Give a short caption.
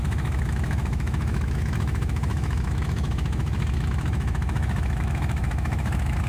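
Engine of a small wooden motor boat running steadily under way: a constant low drone that does not change in pitch or level.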